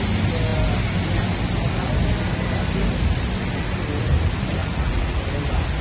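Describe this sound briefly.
Heavy rain pouring onto pavement and a flooded street, a steady hiss.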